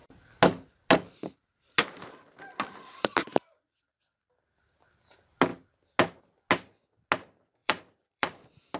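Hatchet striking the nailed wooden crossbar of a greenhouse frame to knock it loose from its nails: an uneven run of blows, a pause of about two seconds, then seven steady blows about twice a second.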